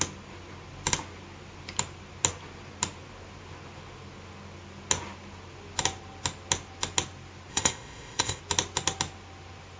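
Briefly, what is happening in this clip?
Computer mouse and keyboard clicks, sharp and irregular, some in quick pairs, over a faint steady hum.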